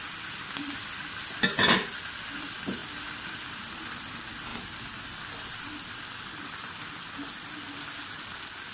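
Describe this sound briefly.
Pork ribs sizzling steadily on a hot electric grill plate while they are basted with teriyaki sauce.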